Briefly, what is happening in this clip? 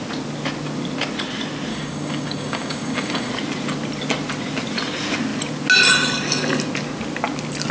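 Metal spoon clinking and scraping on a plate as leftover rice is scooped up.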